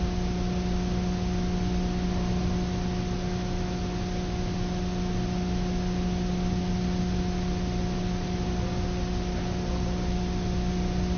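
Steady hiss with a low, even hum underneath: the recording's background noise, with no other sound standing out.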